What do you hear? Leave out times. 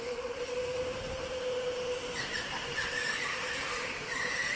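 Electric go-kart motor whining steadily, its pitch drifting up and down with speed through the laps, with short tyre squeals in the corners and a low rush over the helmet-mounted microphone.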